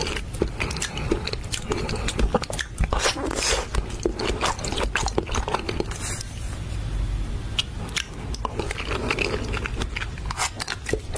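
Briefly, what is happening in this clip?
A person chewing and biting raw seafood, oyster and salmon sashimi, with many small sharp mouth clicks at an irregular pace.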